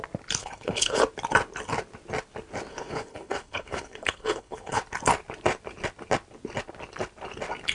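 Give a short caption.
Close-miked chewing and biting of sauce-glazed grilled chicken.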